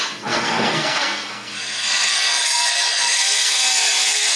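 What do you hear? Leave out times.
Evolution steel-cutting miter saw cutting through square steel tube.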